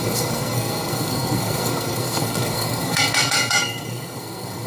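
Aluminium pot lid clinking against the pot about five times in quick succession as it is lifted off, with a brief ring, about two and a half seconds in; a single knock just after the start. A steady low hum underneath.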